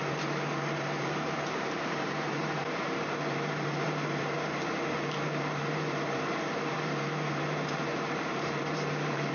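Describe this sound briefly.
Steady airliner cabin noise while taxiing: engines running at low taxi power and the cabin ventilation hissing.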